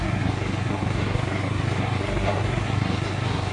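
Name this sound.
sawmill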